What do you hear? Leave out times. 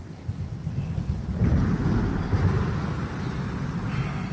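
Wind buffeting the microphone.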